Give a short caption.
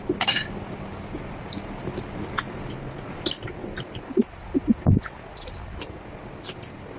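Eating sounds: a spoon and chopsticks clicking and clinking against stainless steel bowls and plates, with chewing and mouth sounds. Scattered small clicks.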